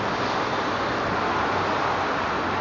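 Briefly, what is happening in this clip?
Steady hum of city road traffic, cars passing.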